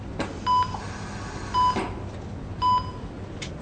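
Bedside patient monitor beeping in a hospital room, a short high beep about once a second.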